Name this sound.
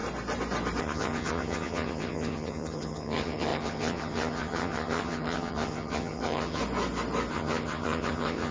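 spray bottle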